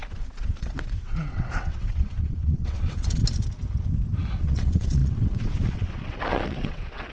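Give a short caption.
Mountain bike rolling along a dirt singletrack: tyre rumble and wind on the microphone, with frequent short rattles and knocks from the rough ground.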